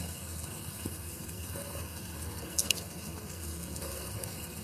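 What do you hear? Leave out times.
A ladle stirring a thin, watery mix of rice, moong dal and water in an aluminium pressure cooker: soft sloshing.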